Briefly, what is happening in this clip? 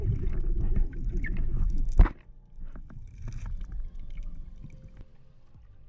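Band speargun firing underwater.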